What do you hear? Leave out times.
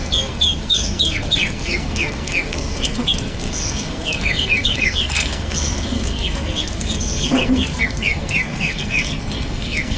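A group of ducklings peeping: rapid runs of short, high peeps, each falling in pitch, repeated throughout.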